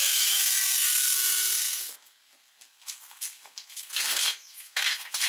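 Bosch circular saw cutting through a rough wooden slab, a loud steady whine that cuts off suddenly about one and a half seconds in. It is followed by a few short scrapes and knocks.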